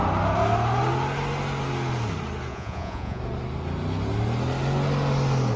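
Ford F-150 pickup doing a burnout: the engine revs hard while the rear tyres spin and smoke against the pavement, the revs climbing and dropping back twice.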